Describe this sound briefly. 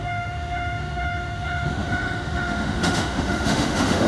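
Keikyu 1500 series six-car electric train passing close by, with wheels clacking rhythmically over rail joints.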